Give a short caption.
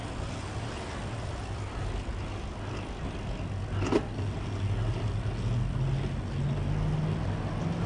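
Road traffic heard from a moving bicycle: a steady low rush of cars and tyres.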